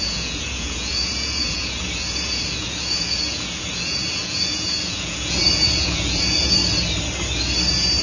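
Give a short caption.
Small coaxial RC toy helicopter's electric motors and rotors whining steadily.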